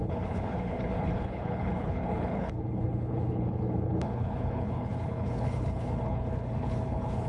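Steady low rumble of a coach bus travelling at motorway speed, heard from inside the passenger cabin, with a steady engine hum over the road noise that shifts slightly a few times.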